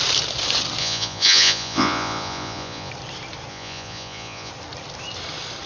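Plastic parts of an Irritrol irrigation valve clicking and knocking as its bonnet is unscrewed and lifted off: one sharp click about a second in, a softer one half a second later, then quiet handling.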